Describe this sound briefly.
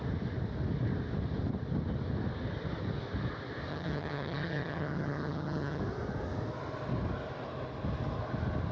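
Express passenger train running fast along a curve, heard from an open coach doorway: a steady rumble of wheels on rails with wind rushing past.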